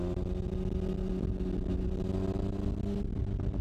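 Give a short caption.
Triumph Speed Triple's three-cylinder engine heard from onboard, its pitch rising and falling again and again as it accelerates, shifts and slows.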